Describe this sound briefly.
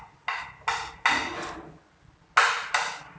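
A metal spoon clinking and scraping against a plate as the last of a serving of chaat is scooped up: about nine sharp clinks in irregular succession, some drawn out into a short scrape.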